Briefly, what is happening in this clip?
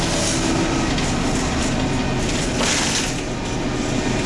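Cabin noise inside a Neoplan/ΕΛΒΟ N4007 city bus under way: steady engine and drivetrain rumble with a faint whine and road noise.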